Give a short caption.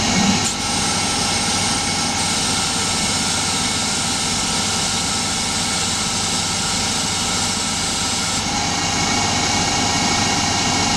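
Small Hercus CNC lathe boring a large bore in a 2011 aluminium blank: the spindle motor and cutting tool run steadily under heavy cut, with a hiss from the mist coolant spray.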